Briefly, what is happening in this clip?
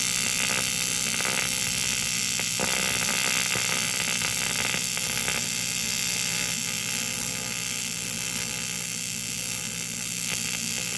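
AC TIG welding arc from an Eastwood TIG 200 at about 140 amps, melting aluminum bronze filler rod into cast iron.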